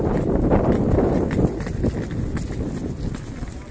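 Footsteps of a group walking on a paved path, with indistinct voices and an uneven low rumble of wind on the microphone.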